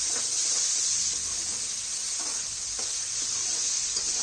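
Chopped onions and tomatoes frying in oil in an aluminium kadai: a steady sizzle, with a metal spoon scraping the pan now and then as the masala is stirred.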